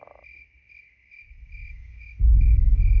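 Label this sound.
cricket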